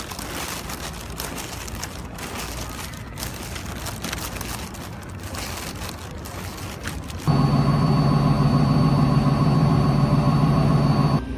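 A plastic bag rustling and crinkling with handling noise. About seven and a half seconds in, a loud, steady motor or engine hum with a thin high whine over it cuts in, runs for about four seconds, and stops abruptly.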